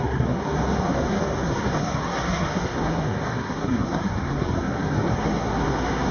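Open safari 4x4 driving through shallow floodwater: the engine runs steadily under a constant rush and splash of water around the wheels.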